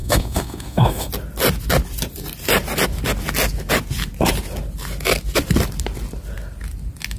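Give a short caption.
Gloved hands scraping and digging in crumbly soil and dry leaves around a young bamboo shoot, with scattered crackles and rustles.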